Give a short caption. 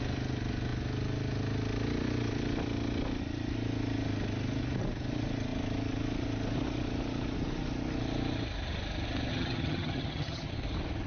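Italika motorcycle engine running under way, heard on board, its note rising and falling a little with the throttle.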